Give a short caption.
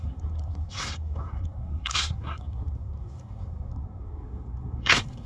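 Aigle rubber wellington boots squelching in wet mud and sloshing through muddy puddles, in slow, irregular steps.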